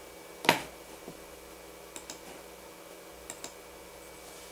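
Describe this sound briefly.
A few sparse clicks from handling things on a desk.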